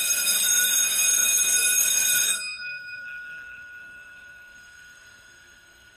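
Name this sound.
bell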